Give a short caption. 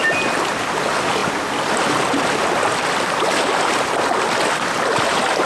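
Water splashing and sloshing around a person's legs as they wade step by step through shallow river water, growing louder as the steps come closer.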